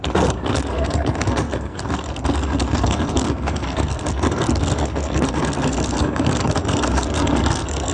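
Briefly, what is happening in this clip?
Wheels rolling over a rough dirt track.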